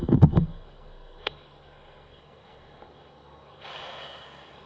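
Loud puffs of air on the microphone in the first second, a single sharp click about one and a half seconds in, then a short brushing swish about four seconds in as the golf club sweeps through the turf on a short iron shot.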